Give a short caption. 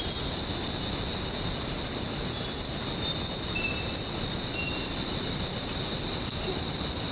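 Night-time insect chorus of crickets, a steady high-pitched trilling that fills the background without pause.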